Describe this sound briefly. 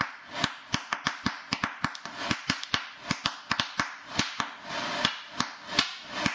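Oxyhydrogen (HHO) gas bubbles from an electrolysis dry cell igniting one after another as they break the water surface under a gas torch flame.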